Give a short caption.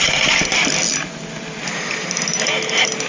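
Spinning reel being cranked by hand against a hooked, fighting fish, its gears whirring and clicking in uneven spells.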